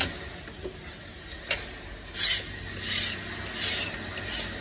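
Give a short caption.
Vegetable peeler scraping down a raw carrot in repeated short strokes, shaving strips onto a plastic cutting board.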